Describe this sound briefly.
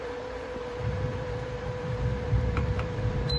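Induction cooktop running with a steady electric hum.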